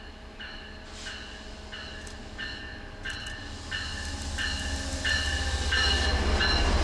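An MBTA commuter train led by an MPI HSP46 diesel locomotive pulls into the station, its engine rumble growing steadily louder as it approaches. Its bell rings about every two-thirds of a second. Near the end the locomotive passes close by in a rush of noise.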